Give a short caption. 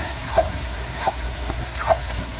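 Newborn kittens mewing.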